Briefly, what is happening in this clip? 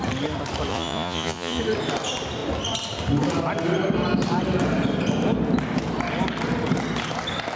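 Badminton rally: sharp racket hits on the shuttlecock and short shoe squeaks on the wooden sports floor, over the steady chatter and echo of a busy sports hall.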